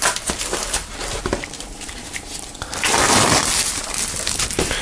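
Plastic shrink-wrap film crinkling and rustling as it is handled, with scattered light clicks and a denser burst of crinkling about three seconds in.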